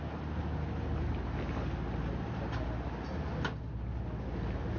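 Lake passenger ferry's engine running steadily: a low hum under a wash of noise, with one sharp click about three and a half seconds in.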